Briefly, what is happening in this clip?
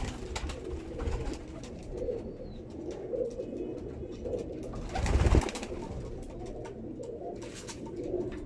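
Imam Deen kamagar pigeons cooing over and over, low and soft. There are a few short bursts of noise.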